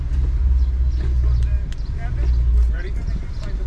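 Low, steady rumble of a car idling in park, heard from inside the cabin, with faint voices outside.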